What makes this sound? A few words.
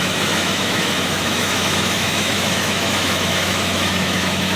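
combine harvester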